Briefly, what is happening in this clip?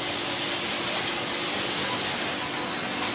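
Stainless steel coating pan machines and their air-handling units running on test, a steady mechanical hum with hiss.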